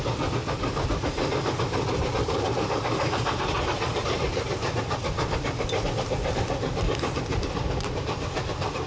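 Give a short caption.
Two China Railways QJ 2-10-2 steam locomotives working hard in double-heading up a steep grade.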